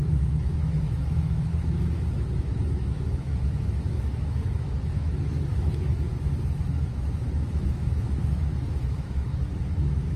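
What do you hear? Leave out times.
Steady low rumble of a motor yacht under way, its engines and hull running through the water, heard from inside the cabin.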